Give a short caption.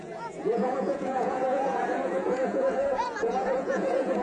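Men's voices talking and calling out over one another.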